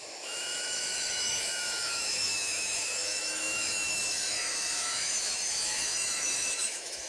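A small power tool running steadily, grinding or cutting with a hissing sound and a faint high whine. It falters briefly near the end.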